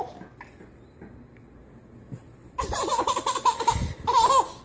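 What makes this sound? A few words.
baby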